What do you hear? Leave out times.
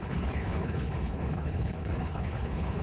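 Car driving on a highway, heard from inside the cabin: a steady low rumble of engine and tyre noise.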